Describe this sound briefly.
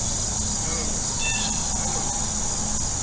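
Forest ambience: a steady high-pitched insect chorus.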